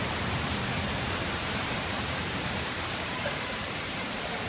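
Staged flash-flood effect: a torrent of water rushing and splashing beside the tram, a loud, steady rush.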